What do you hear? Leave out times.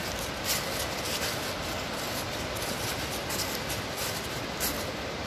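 Footsteps rustling and crackling through dry fallen leaves, irregular crunches over a steady hiss.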